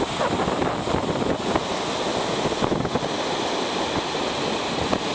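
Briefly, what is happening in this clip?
Pacific Ocean surf washing and breaking on the beach, a steady rushing wash of waves with wind buffeting the microphone.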